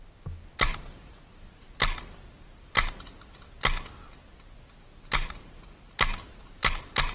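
Eight sharp single shots from a paintball marker fired close to the microphone, roughly one a second, the last three coming in quicker succession.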